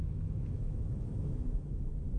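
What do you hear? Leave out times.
A steady low rumble.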